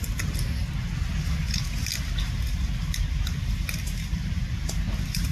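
Scattered crisp crackles and snaps of dry leaves as a macaque handles and bites at them, a few at a time with gaps between, over a steady low rumble.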